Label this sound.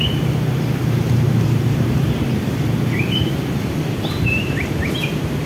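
bird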